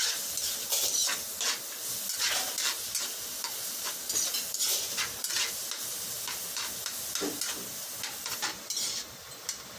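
Diced bacon sizzling as it fries in oil in a metal wok, with a metal spatula repeatedly scraping and stirring it against the pan.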